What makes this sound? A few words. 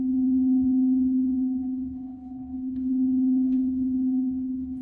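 crystal singing bowl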